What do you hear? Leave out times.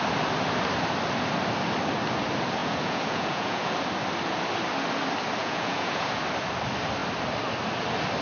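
Ocean surf breaking and washing onto the shore, a steady rushing sound.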